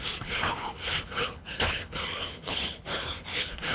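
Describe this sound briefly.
A man breathing hard and gasping over and over during a set of burpees, with scattered light knocks from the exercise.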